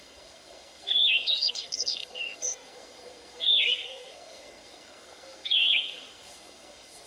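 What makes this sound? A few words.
bird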